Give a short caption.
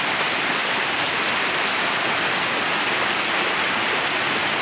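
Steady rain falling and pattering on surfaces.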